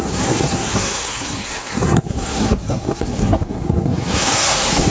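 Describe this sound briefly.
Wind buffeting the microphone in gusts over the rush and splash of waves against a sailboat's hull, with faint voices at times.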